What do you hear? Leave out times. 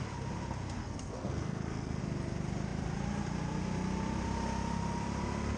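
Go-kart petrol engine heard onboard, its note repeatedly picking up and falling away as the kart accelerates and slows, with a thin higher whine that climbs each time it picks up speed.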